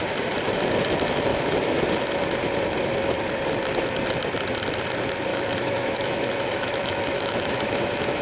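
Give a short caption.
Motorcycle riding at speed: wind rushing over the bike-mounted microphone, with the engine droning steadily underneath and wavering slightly in pitch through the bends.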